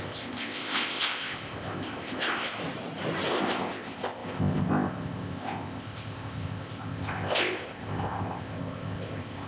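Diesel engines of a hydraulic excavator and a dump truck running steadily inside a rock tunnel. Several irregular bursts of scraping and clattering come through as the excavator digs muck and loads it into the truck.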